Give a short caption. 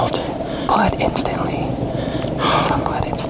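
A man whispering, quietly talking in short phrases.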